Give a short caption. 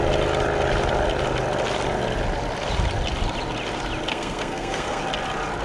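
Steady wind and road noise of a road bike riding uphill, picked up by a body-worn action camera. Motor vehicle engines drone past several times.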